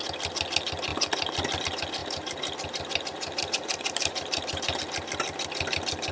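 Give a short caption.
Sewing machine stitching rapidly and evenly while free-motion quilting, with the needle hammering through the layered fabric under a hopping free-motion foot.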